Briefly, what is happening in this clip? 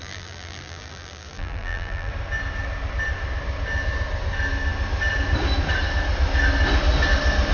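Amtrak diesel passenger train rumbling past at close range, its low rumble growing louder.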